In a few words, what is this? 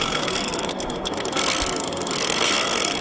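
fishing reel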